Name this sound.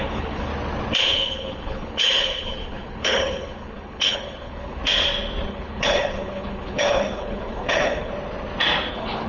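hammer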